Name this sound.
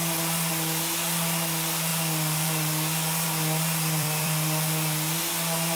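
orbital sander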